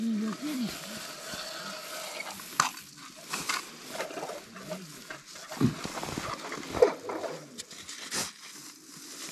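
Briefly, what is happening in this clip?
Handling noise as an ice-fishing tip-up is baited and set on the ice: scattered clicks, knocks and rustling.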